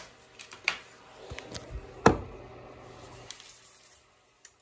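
Handling knocks and bumps as a phone is set in place, the loudest a little past two seconds in, with paper rustling as a card envelope is handled.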